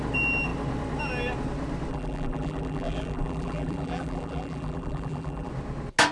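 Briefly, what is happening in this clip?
A diesel engine running steadily.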